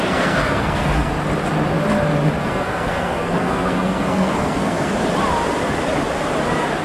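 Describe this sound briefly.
Yamaha jet ski engine running at low speed in the shallows, with surf washing and wind buffeting the microphone.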